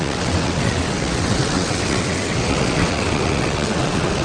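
Waterfall rushing, a steady, even noise of falling water with no change.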